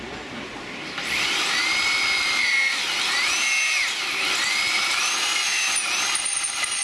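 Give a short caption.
Corded hammer drill boring through an iron fitting into a wooden beam.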